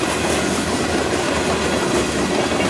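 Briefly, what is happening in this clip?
Union Pacific diesel freight train passing a grade crossing.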